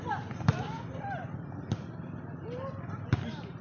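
A volleyball struck by players' hands three times during a rally, sharp slaps about one, two and three seconds in, the last the loudest, over distant voices of players and spectators.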